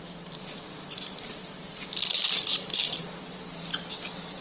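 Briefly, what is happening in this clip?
A person chewing and handling food with the fingers: faint small clicks.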